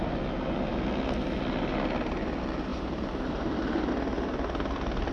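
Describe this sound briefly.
A small boat's outboard motor running steadily under way.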